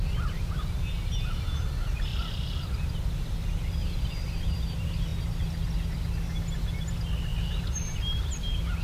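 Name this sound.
bird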